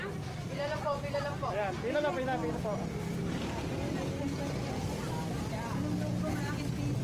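People's voices talking for the first few seconds, over the steady low drone of a vehicle engine running nearby; the engine drone carries on under fainter voices.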